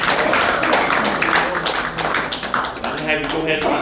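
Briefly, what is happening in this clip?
Applause: many hands clapping irregularly.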